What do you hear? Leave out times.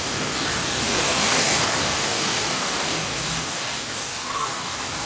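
Indoor water park ambience.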